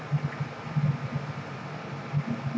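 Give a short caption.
A hardcover book being handled and turned, with soft irregular low bumps over a faint steady room hum.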